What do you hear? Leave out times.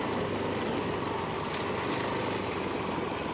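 Honda CRF450L's single-cylinder four-stroke engine running under way on a dirt trail, its note rising and falling with the throttle.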